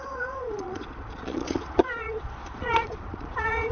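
A high-pitched excited voice calling out without words: one long falling call in the first second, then three short falling calls. There is a single sharp knock about halfway through, over a low steady rumble.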